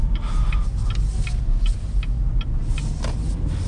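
Inside the cabin of a 2016 Cadillac ATS-V coupe, with its twin-turbo V6, pulling away at low speed: a steady low rumble of engine and road, with a few faint light ticks scattered through.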